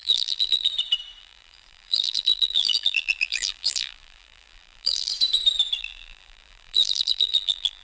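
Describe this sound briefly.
Bald eagle calling: four bursts of rapid, high-pitched chittering notes, each trailing down in pitch.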